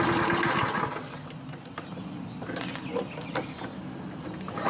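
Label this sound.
lawn mower engine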